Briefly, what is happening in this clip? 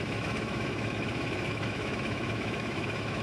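Barge machinery engine running steadily while sand is unloaded: a constant loud drone with a high whine on top.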